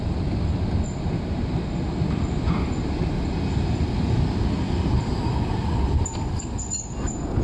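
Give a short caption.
Vintage Milan Class 1500 tram rolling in along the rails over a background of street traffic.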